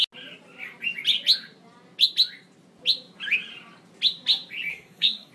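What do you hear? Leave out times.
Female red-whiskered bulbul giving quick bursts of sharp, high chirping calls, phrase after phrase with short pauses, the kind of female call used to stir males to sing.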